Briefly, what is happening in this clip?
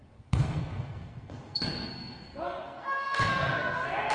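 A volleyball being struck and hitting the hardwood floor during play: about five sharp thuds that echo around a large gym.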